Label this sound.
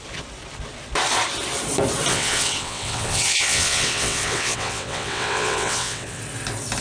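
faucet water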